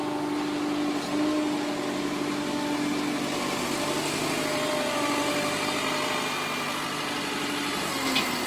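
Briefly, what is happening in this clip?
Menzi Muck A91 walking excavator's diesel engine running steadily while its hydraulics move the legs and boom, the engine note dipping briefly several times as the hydraulics take load.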